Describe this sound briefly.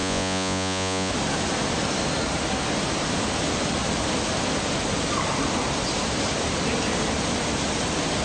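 Dense artificial indoor downpour: water streaming from ceiling valves onto a grated floor, giving a steady, even hiss of heavy rain that does not change in level.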